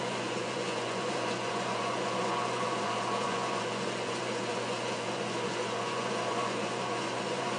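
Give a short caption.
Grizzly horizontal metal-cutting band saw running steadily, its blade slowly cutting through a short piece of metal round stock, over a constant motor hum.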